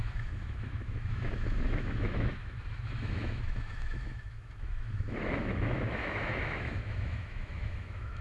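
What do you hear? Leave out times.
Wind buffeting the microphone in a steady low rumble while riding down packed, groomed snow.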